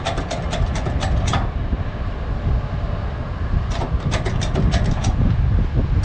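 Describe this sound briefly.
Ratchet on a wheel strap being cranked tight around a tyre.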